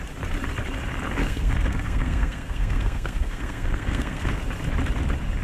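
Mountain bike rolling down a dirt singletrack trail: tyres crunching over grit and the bike rattling in quick, uneven ticks, over a low rumble of wind buffeting the microphone.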